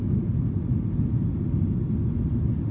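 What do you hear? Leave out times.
Airliner cabin noise: a steady, loud, low drone of jet engines and airflow heard from inside the plane, holding an even level and pitch throughout.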